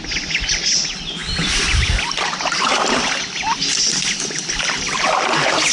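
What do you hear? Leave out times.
Mallard ducks giving soft, scattered quacks.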